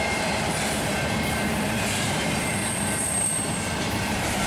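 Loaded intermodal freight cars rolling past at close range: a steady, loud rumble of steel wheels on rail, with a faint high wheel squeal about three seconds in.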